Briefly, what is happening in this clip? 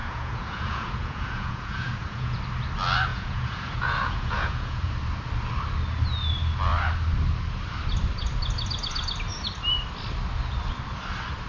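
Birds calling outdoors.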